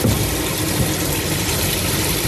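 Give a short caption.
Chicken curry sizzling steadily in a stainless steel pot on the hob, with a few sharp knocks against the pot.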